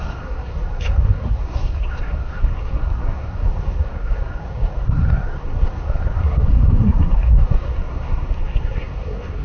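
A faint short beep repeating about once a second over a low, uneven rumble, with the rumble swelling around the middle and again near the end.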